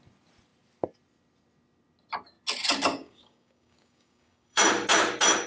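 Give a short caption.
A mallet driving a flathead screwdriver against the notched spring preload collar of a Fox coilover shock, turning it to tighten the spring.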